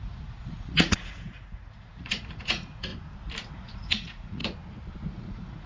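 Sharp rimfire rifle shots: one loud crack about half a second in, with a second crack right behind it, then a string of six lighter cracks roughly half a second apart.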